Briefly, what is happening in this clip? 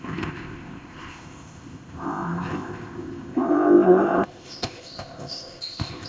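A basketball bouncing on an indoor court floor during a pickup game in a large echoing hall.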